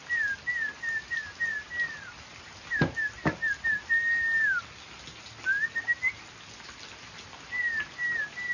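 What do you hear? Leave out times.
Whistling: short, clear whistled notes in quick runs of three to six, some falling and some rising in pitch, repeated with brief pauses throughout. A couple of faint low knocks sound under it.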